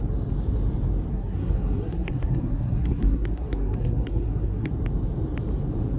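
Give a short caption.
Steady road and engine rumble heard inside a moving Honda car's cabin.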